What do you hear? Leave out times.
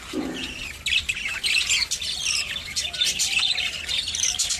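Budgerigar chicks chirping and squawking.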